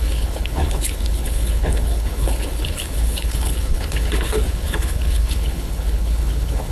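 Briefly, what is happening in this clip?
Close-miked chewing and biting of roast chicken and fresh cucumber-tomato salad, with wet mouth sounds and scattered crisp crunches and clicks. A steady low hum sits underneath.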